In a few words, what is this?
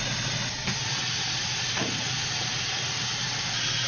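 sewing machine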